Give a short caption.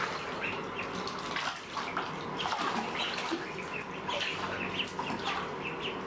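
Two ducklings peeping in short, high chirps as they paddle in bathtub water, over a steady rushing background noise.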